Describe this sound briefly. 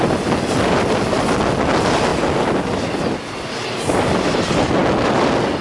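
Florida East Coast Railway freight train of semi-trailers on flatcars rolling past close by, its wheels clattering over the rail joints.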